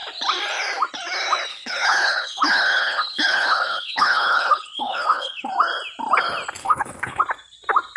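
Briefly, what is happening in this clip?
White-breasted waterhens calling.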